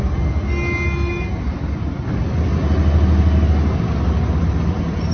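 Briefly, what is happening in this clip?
City bus running in traffic.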